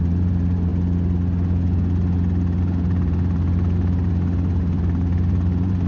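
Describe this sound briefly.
Helicopter in flight heard from inside the cabin: the engine and rotor make a loud, steady low drone with no change in pitch.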